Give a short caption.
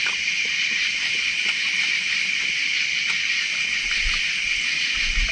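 Night insect chorus.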